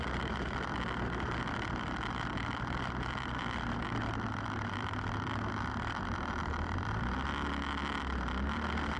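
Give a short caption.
Snowmobile engine running under way on the trail.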